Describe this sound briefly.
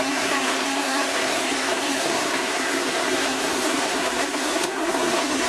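Hypertherm plasma cutter on a PlasmaCam CNC table cutting 3/16-inch steel plate.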